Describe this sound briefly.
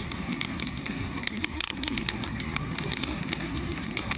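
Supermoto motorcycle engine running at a steady highway cruise, its drone holding one pitch, under a constant rush of wind and rain on the microphone.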